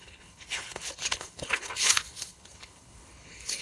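A page of a picture book being turned by hand: a few quick paper rustles and swishes in the first half, with a short rustle near the end.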